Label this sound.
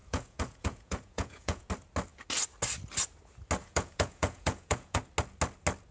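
motorcycle starter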